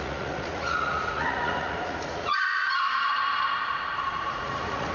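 A dog whining and yipping in high, drawn-out tones that step up and down in pitch, louder from about halfway through.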